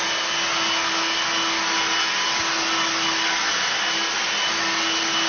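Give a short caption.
Vacuum cleaner running steadily, with a constant motor whine over an even rushing noise, its nozzle passed over a cat's fur to groom it.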